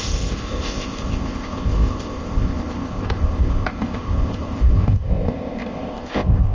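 Omelette sizzling as it fries in a nonstick pan, with a couple of light spatula taps; the sizzle cuts off abruptly about five seconds in.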